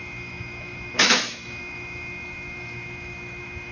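A short, loud burst of hiss about a second in, over a steady faint high-pitched whine and low hum.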